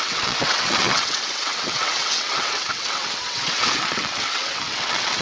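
Skis scraping and sliding over hard-packed snow with wind buffeting the microphone, a steady rushing noise with irregular low gusts that grow louder near the end.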